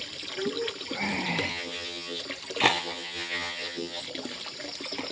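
Muddy stream water splashing and trickling as a man wades waist-deep and sweeps a long-handled scoop net through it, with one sharper splash about two and a half seconds in.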